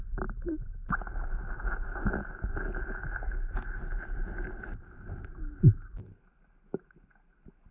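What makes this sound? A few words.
wind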